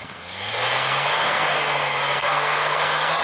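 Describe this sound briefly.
Jeep Cherokee XJ driven hard on a dirt track, its engine running under load with tyres crunching and throwing up dirt.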